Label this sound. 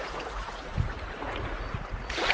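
lake waves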